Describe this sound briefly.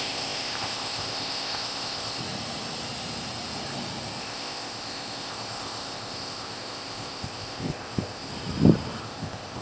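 Loaded open hopper cars of a CSX rock train rolling past.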